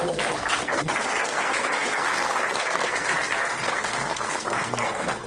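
An audience applauding after a talk: steady, sustained clapping from many hands, with a few faint voices under it.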